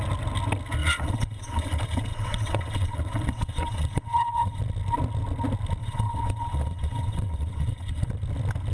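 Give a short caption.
Steady low rumble of wind and trail vibration on a handlebar-mounted action camera as a cyclocross bike is ridden over a dirt forest singletrail, with scattered rattles and clicks.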